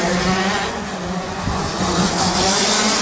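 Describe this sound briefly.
Racing kart engine revving hard as it accelerates round a roundabout.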